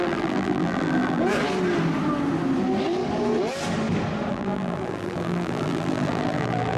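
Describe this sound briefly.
Several Lamborghini supercar engines accelerating and passing down a pit lane, their notes overlapping.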